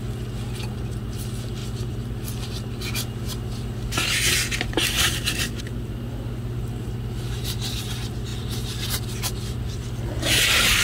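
Soft rustling and scraping in several short bursts as sliced garlic is gathered by a plastic-gloved hand off a foam tray and dropped into a pot of raw chicken feet, over a faint steady hum.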